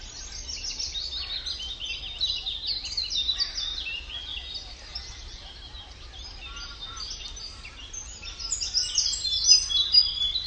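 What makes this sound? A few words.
songbird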